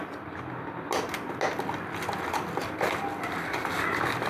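Light clicks and taps from a small plastic spice spoon and container being handled over a bowl, three sharper ones in the first two seconds, with faint rustling in between.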